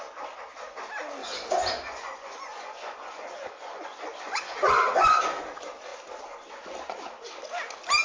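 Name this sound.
puppies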